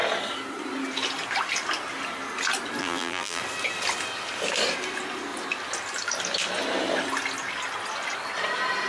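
Water dripping and trickling from a cormorant's bill onto a plastic bucket lid as it works a large fish down its throat: a wet, uneven patter of sharp drips, the loudest about two and a half, four and a half and six and a half seconds in.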